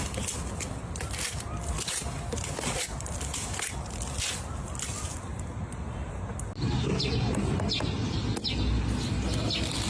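Crisp watermelon flesh cracking and snapping as hands tear it off the rind, a quick irregular run of sharp crackles. About seven seconds in, a duller rustling sets in with a few more sharp cracks as a whole watermelon is pressed by hand until its rind splits.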